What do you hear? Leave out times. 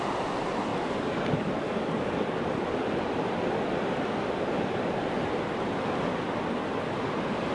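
Steady rushing of flowing water from a mountain stream.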